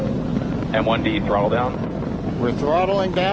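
Falcon 9 rocket's nine Merlin 1D engines during ascent, a steady low rumble carried on the live launch broadcast's audio.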